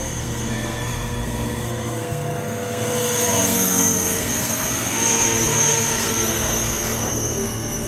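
Blade 450 3D electric RC helicopter in flight: the high whine of its motor and rotor drive with the rush of the spinning blades. It grows louder about two and a half seconds in as the helicopter passes close, then fades as it flies off.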